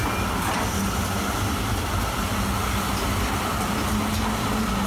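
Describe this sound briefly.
Electric street trams running past on their rails amid road traffic.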